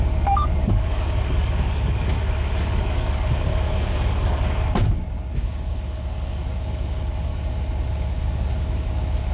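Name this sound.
truck engine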